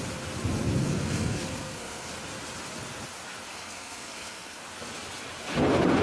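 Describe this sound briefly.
Steady rain hissing throughout, with thunder.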